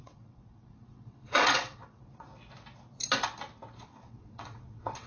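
Sharp metallic clinks of small steel parts and tools being handled at the open crankcase of a Predator 212 engine: one loud clink about one and a half seconds in, then a few lighter clicks and taps.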